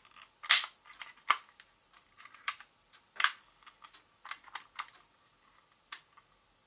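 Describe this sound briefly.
Irregular small clicks and knocks from hands handling a Marushin AMT Automag gas-blowback airsoft pistol, its metal parts tapping and clicking as it is turned over, with a few sharper clicks among them.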